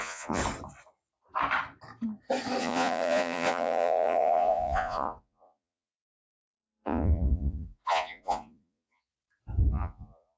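Water pouring into a stainless steel pot for about three seconds in the middle, the loudest sound here. Short knocks of a knife chopping pumpkin on a bamboo cutting board come before and after it.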